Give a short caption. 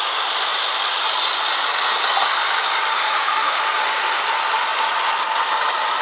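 O gauge model train running on its track.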